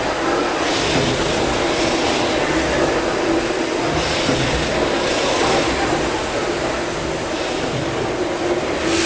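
Gimson steam beam engines running together: a steady mechanical rumble with a hiss of steam now and then, loudest about eight and a half seconds in.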